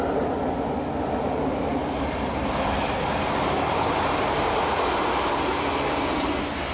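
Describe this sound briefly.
Silver Fern railcar passing on the rails.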